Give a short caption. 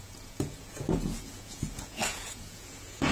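A handful of short, sharp knocks and clicks as a homemade wooden slingbow is handled.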